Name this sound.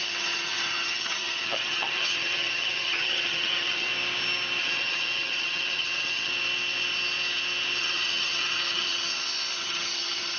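table saw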